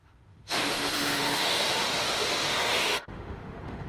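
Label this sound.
pressure washer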